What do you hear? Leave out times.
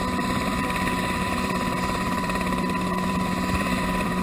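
Distant Dynali H3 ultralight helicopter on floats running on the water: a steady engine and rotor hum made of several held tones, with no real rise or fall.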